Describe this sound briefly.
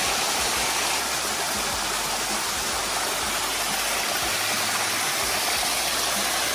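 Mountain stream rushing over granite slabs and small cascades, a steady wash of water noise.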